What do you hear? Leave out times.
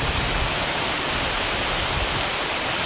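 Steady rushing of flowing stream water.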